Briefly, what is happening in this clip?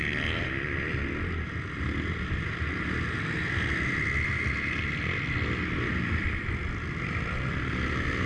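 110cc pit bike engines running on a dirt track, heard from the rider's helmet with wind noise on the microphone; the engine note rises and falls as the throttle is opened and closed.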